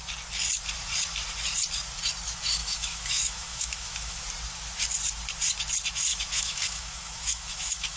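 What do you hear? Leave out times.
Snap-off utility knife shaving the wood of a colored pencil by hand.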